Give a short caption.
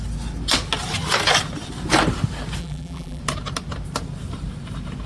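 Small metal clinks and rattles of a screwdriver and loose screws being handled while the screws come out of a car's dash faceplate.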